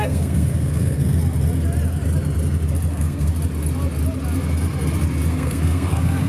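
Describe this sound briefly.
Drag-racing car engines running at a drag strip with crowd voices.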